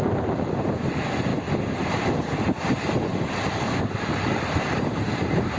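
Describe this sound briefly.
Steady rush of wind and rolling noise from a moving diesel-hauled passenger train, heard from an open coach doorway with wind buffeting the microphone.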